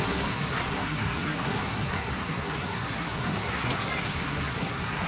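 Water of the Lake Biwa Canal flowing, a steady rushing noise with no change.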